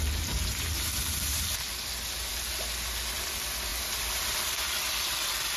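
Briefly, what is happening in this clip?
Garlic, onions and tomatoes sizzling in hot oil in a wok, stirred now and then with a spatula.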